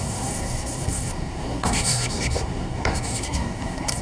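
Chalk scratching faintly on a chalkboard as a diagram is drawn, with two short, sharp taps a little over a second apart.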